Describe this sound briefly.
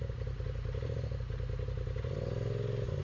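Side-by-side UTV engine running and revving up and down in short bursts as the machine crawls down a steep rock ledge, with occasional knocks and scrapes of tyres and chassis on the stone.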